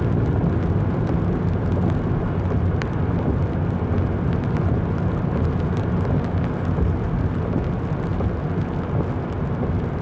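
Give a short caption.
Car engine pulling away and accelerating.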